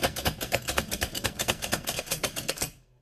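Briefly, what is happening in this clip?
1925 AEG Mignon 4 index typewriter being typed on.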